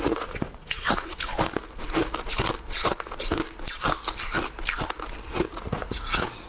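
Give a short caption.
Close-miked chewing of mouthfuls of freezer frost: a dense, continuous run of crisp crunches and crackles as the icy frost is bitten and ground between the teeth.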